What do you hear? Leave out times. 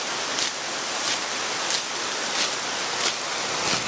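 Heavy rain pouring steadily on a wet paved parade ground.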